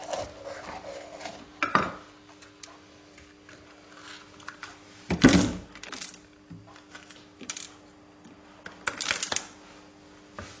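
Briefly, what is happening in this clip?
Kitchen knife and hands working a red bell pepper on a plastic cutting board: scattered knocks and clicks of the blade and pepper against the board.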